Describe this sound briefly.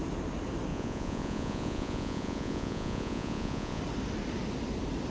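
Steady, even rush of water pouring over a dam spillway, a constant wash of noise with no break.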